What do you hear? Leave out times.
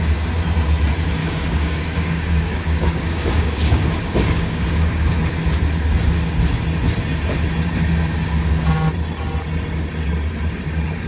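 Freight train of oil tank cars rolling past: a steady low rumble of wheels on rail.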